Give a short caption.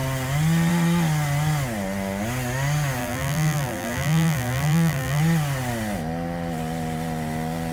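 Chainsaw cutting branches, its engine pitch rising and falling again and again as the throttle is worked and the chain bites into the wood.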